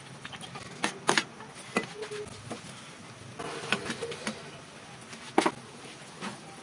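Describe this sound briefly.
Cooking at a pan of simmering chicken broth.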